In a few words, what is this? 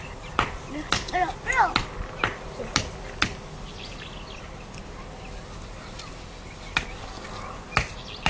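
striking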